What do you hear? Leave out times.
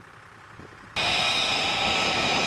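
Lockheed Martin F-35B jet engine running on the ground: a steady jet whine with several steady high tones.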